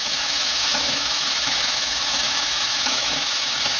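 Julienned Korean squash frying in oil in a nonstick wok: a steady sizzle, with the squash being stirred and turned by a wooden spatula.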